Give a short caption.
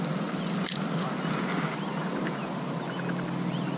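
Spinning rod and reel in use on a cast.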